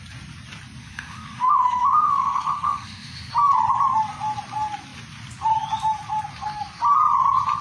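Zebra dove (perkutut) cooing: four rolling coo phrases about one to one and a half seconds long, each a higher note that drops to a quick run of lower notes, the first starting about one and a half seconds in.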